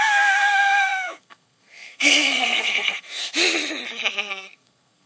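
A person's voice screaming: one long, high, steady scream of about a second and a half, then after a short pause a lower, wavering cry lasting about two and a half seconds. It is an acted scream for a toy character.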